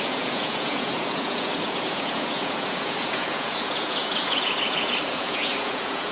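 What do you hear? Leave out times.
Outdoor forest ambience.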